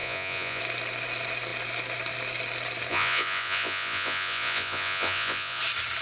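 Garlic scapes in a soy-and-chili sauce sizzling gently in a covered frying pan over very low heat. About three seconds in the sizzle grows louder as the pan is uncovered, and a wooden spoon stirs the scapes with short scraping strokes against the pan.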